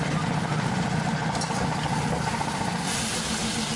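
Metal spatula stirring and scraping egg curry mixture on a large iron tawa over a steady low mechanical hum, with a hiss of sizzling steam growing louder about three seconds in.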